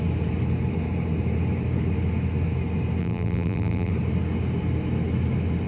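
Combine harvester engine running steadily, heard from inside the cab: a constant low rumble.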